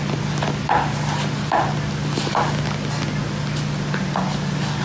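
Wooden spatula knocking against a plastic bowl while stirring a thick pastillas mixture of condensed and powdered milk: four sharp knocks a little under a second apart, then a couple of fainter ones.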